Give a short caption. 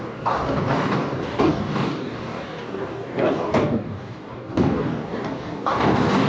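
Bowling alley ambience: indistinct talk and murmur with several sharp thuds and knocks.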